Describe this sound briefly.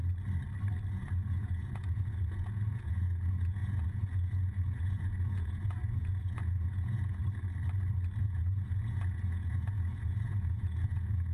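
Steady low rumble of wind and road vibration picked up by a bicycle-mounted GoPro HERO-960 while riding along a street.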